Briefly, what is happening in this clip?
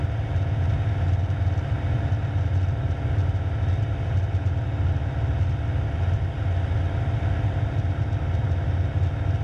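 Piston engine and propeller of a single-engine light aircraft, heard as a steady drone inside the cockpit.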